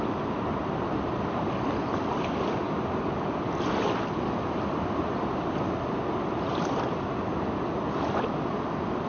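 Fast-flowing river water rushing steadily, with a few brief louder splashes of waves, about halfway through and twice near the end.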